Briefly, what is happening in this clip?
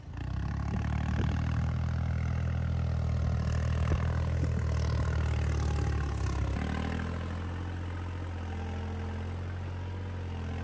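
Farm tractor diesel engines running hard under load, towing through deep mud and water.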